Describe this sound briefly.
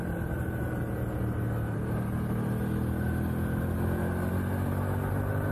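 Aprilia RS660's parallel-twin engine running on the road at a steady cruise, its pitch rising and falling gently, heard close to the engine.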